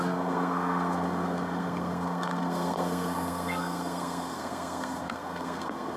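Geese honking a few times over a steady low hum, with several sharp clicks, the loudest about five seconds in.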